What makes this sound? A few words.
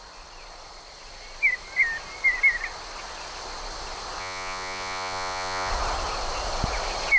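bird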